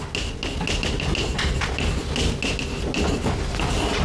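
Chalk writing on a blackboard: a faint, irregular run of sharp chalk taps and clicks as letters are written.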